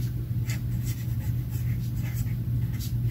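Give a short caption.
Pen writing on paper: faint, irregular short scratching strokes as letters are formed, over a steady low hum.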